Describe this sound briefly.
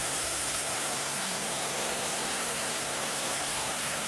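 Steady rushing of a large indoor waterfall: a constant, dense hiss of falling water.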